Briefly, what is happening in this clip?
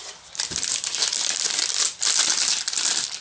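Cardboard packaging handled.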